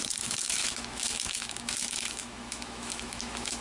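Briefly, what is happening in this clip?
Clear plastic bags around plastic model-kit runners crinkling as they are handled.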